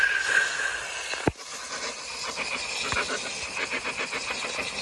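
High-pressure water jet hissing steadily as it blasts against a yellowtail snapper, stripping off its scales, with one sharp knock about one and a half seconds in.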